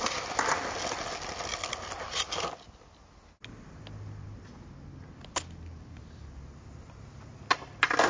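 Skateboard wheels rolling over tiled paving, a loud, even rolling noise. About three seconds in it drops to a quieter low rumble with a few sharp clicks, and the loud rolling comes back near the end.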